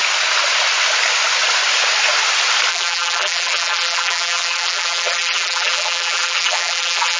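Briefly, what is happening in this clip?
Small waterfall: thin streams of water falling and trickling down a steep rock face into a pool, with a steady, even rush of water.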